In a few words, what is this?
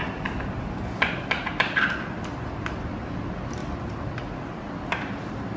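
wire handling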